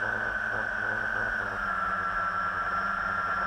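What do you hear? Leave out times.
Blade 350 QX quadcopter's brushless motors and propellers, heard from on board.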